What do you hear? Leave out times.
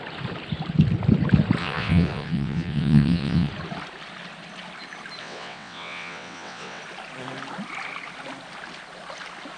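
Frogs calling.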